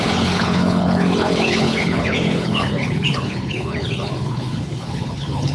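Small birds chirping in quick, short high calls, thickest from about one and a half to four seconds in, over a steady low motor hum that eases after the first second or so.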